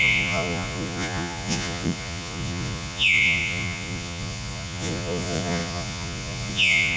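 A bird calling three times, about three seconds apart. Each call is a quick whistle that sweeps down in pitch and then levels off briefly.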